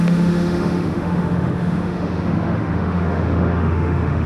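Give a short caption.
Military aircraft flying overhead: a loud, steady low engine drone whose pitch slowly shifts as the planes pass.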